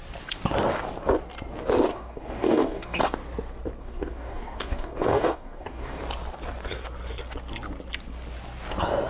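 A person slurping and chewing soupy rice noodles (luosifen) in short wet bursts, with small mouth clicks in between; the loudest slurp comes near the end.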